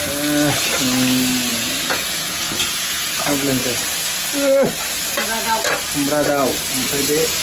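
Meat sizzling in hot oil in a wok, with a metal spatula stirring and scraping in the pan. Several short pitched sounds break in over the steady sizzle, the loudest about halfway through.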